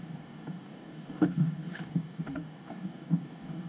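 Water lapping at the hull of a small outrigger boat over a steady low hum, with a few light, irregular knocks and clicks.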